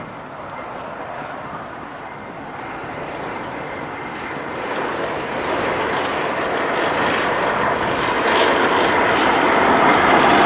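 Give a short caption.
LNER A4 Pacific steam locomotive and its train approaching at speed, the exhaust and running noise growing steadily louder until it is close by.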